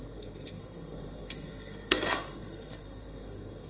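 Slotted metal ladle scooping par-boiled rice and knocking against metal cooking pots: a loud clank about two seconds in with a short ring, and a sharper knock near the end, with a few light clicks in between.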